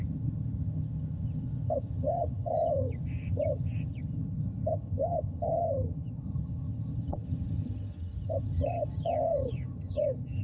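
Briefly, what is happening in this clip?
Spotted dove cooing: about seven phrases of three or four low notes, each phrase ending in a longer falling coo.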